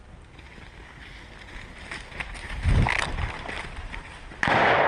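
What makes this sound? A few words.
rifle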